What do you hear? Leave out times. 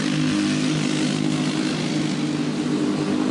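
Racing karts' small single-cylinder engines droning as the karts lap a short oval.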